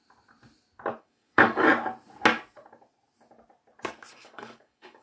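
Small glass perfume bottle and its metal cap handled on a table: scattered light clicks and knocks, loudest a pair of sharp clacks between about a second and a half and two and a half seconds in.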